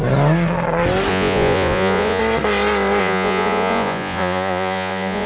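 Sports prototype race car's engine revving hard out of a hairpin. The pitch dips low through the bend, then climbs, with gear changes about two and a half and three and a half seconds in as it pulls away up the hill.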